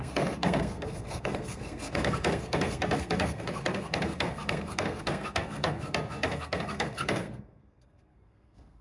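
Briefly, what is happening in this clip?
Hacksaw cutting through heavy-duty 2-inch PVC pipe at an angle, in quick rasping back-and-forth strokes.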